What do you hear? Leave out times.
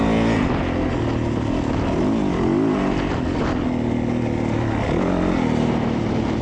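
2020 Yamaha YZ450F's single-cylinder four-stroke engine running hard on a dirt-bike ride, its revs rising and falling over and over.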